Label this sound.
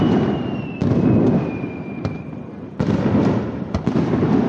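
fireworks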